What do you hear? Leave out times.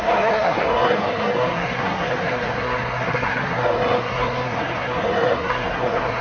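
Bobcat 543 skid loader engine running steadily on its newly replaced fuel pump as the loader drives up, with a whine that wavers slightly in pitch over the engine noise.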